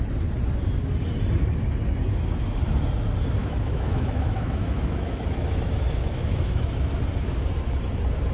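Bus engine running with a steady low rumble, heard from inside the bus, with the noise of surrounding road traffic.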